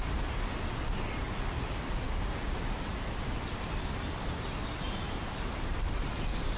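Wind blowing over an open grain field: a steady rushing hiss with a gusty low rumble of wind on the microphone.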